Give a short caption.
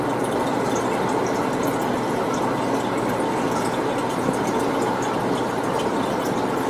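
Steady trickling and dripping of aquarium water, many small splashes running on without a break.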